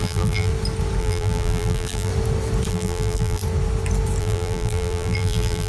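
Flaked almonds being sprinkled by hand onto custard in a glass dish: faint, scattered light ticks at irregular moments over a steady low hum.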